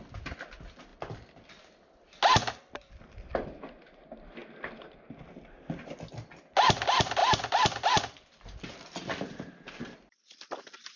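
Airsoft rifle fire: a short loud burst about two and a half seconds in and a longer one from about six and a half to eight and a half seconds in. Between them, footsteps crunching and knocking on brick rubble.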